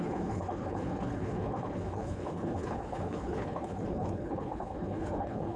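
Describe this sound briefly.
Interior running noise of an SJ 3000 (X55) electric multiple unit at speed: a steady rumble of wheels on rail with frequent short clicks.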